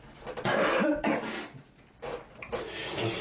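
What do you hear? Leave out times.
Paper tissues rustling and crumpling, broken by coughs, sniffs and heavy breaths: a person suffering the burn of an extremely spicy chip.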